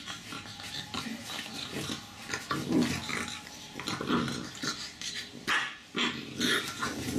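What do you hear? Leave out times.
Fluffy chow chow puppies growling and yapping in short bursts as they play-fight.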